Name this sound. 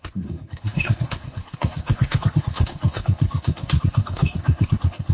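cart engine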